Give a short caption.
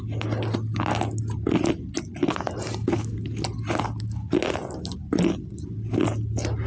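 Crunching and chewing as a person bites pieces off a hard, chalky white bar and chews them: many sharp, dry crunches.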